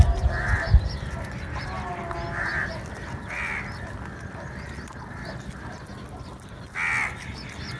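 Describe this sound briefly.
House crows cawing: a few short, separate caws.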